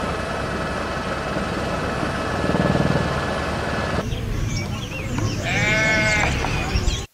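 A steady drone from an aircraft engine, with faint steady whine tones. After a cut, a farm animal bleats once with a wavering call about five and a half seconds in. The audio then cuts out abruptly.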